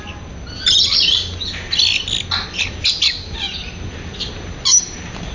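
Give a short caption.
Rainbow lorikeets calling: many short, high-pitched squawks and chirps in irregular bunches, some overlapping, over a faint steady high tone.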